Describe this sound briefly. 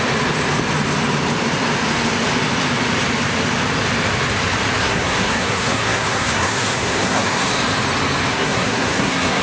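Loaded Eaos open freight wagons rolling past at close range, a steady rumble with clicks and knocks from the wheels.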